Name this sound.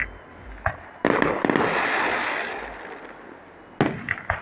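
fireworks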